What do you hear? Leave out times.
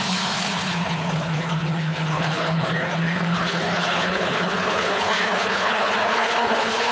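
A pack of mini stock race cars running laps on an oval, their engines blending into one loud, continuous drone whose pitch rises and falls in waves as the cars accelerate down the straights and lift for the turns.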